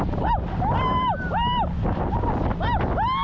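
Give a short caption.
Riders screaming and shrieking, short high-pitched cries one after another.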